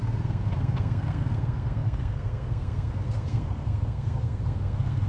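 Motor scooter engine running as the bike rides slowly along, heard from on the bike as a steady low rumble.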